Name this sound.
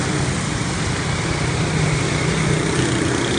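traffic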